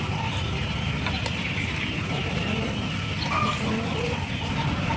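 Steady low background noise with a few faint short calls and faint clicks.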